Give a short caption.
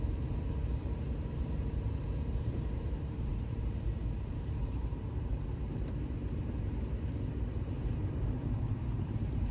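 Car driving at steady highway speed, heard from inside the car: a constant low road and tyre rumble with a faint engine hum.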